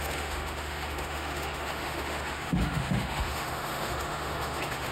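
Chicken breast steaks cooking in a frying pan in oil and a freshly poured garlic-lemon marinade: a soft, steady sizzling hiss. Two short louder sounds break in a little past halfway.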